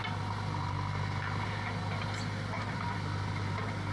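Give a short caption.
JCB backhoe loader's diesel engine running steadily at a working drone while the backhoe arm swings and dumps.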